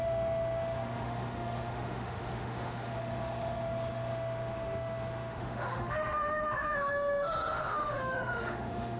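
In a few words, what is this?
rooster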